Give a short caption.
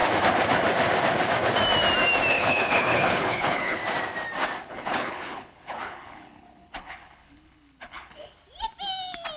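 A train whistle sounds a held chord.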